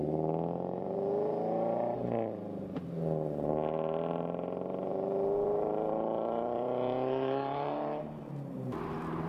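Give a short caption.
Subaru BRZ's flat-four engine through a straight-piped, valved center-exit exhaust, accelerating hard in drive-bys. The pitch climbs, drops at each gear change and climbs again, over several passes.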